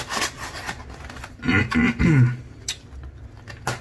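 Benchmade pocket knife cutting open a shipping package: a few short scraping cuts, then a brief hummed vocal sound with falling pitch about one and a half seconds in, the loudest sound, and a sharp click near the end.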